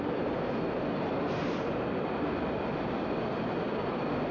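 Steady rumbling din at an even level, with a brief hiss about one and a half seconds in.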